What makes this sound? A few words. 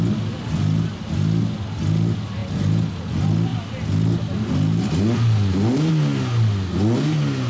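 race car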